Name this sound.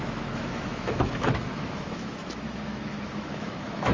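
car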